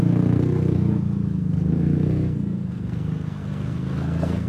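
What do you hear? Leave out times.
A heavy vehicle's engine running and revving.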